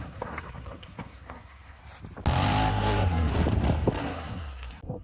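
ATV engine running as the quad pulls away through snow. About two and a half seconds in it jumps to much louder revving that swings up and down in pitch under load as the quad climbs a steep snow pile, then cuts off suddenly near the end.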